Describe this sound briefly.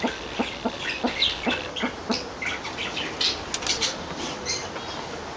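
Birds calling: scattered short chips and clicks.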